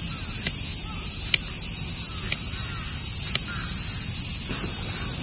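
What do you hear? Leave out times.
A steady, high-pitched chorus of insects droning throughout, with faint scattered taps and clicks of a knife on a wooden cutting board and diced peach being handled.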